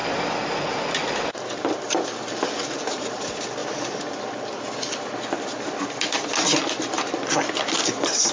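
Clear plastic badge holder and paper card being handled, the card slid into the sleeve: soft plastic crinkles and small clicks, busier in the last few seconds. A steady low hum cuts off abruptly under one and a half seconds in.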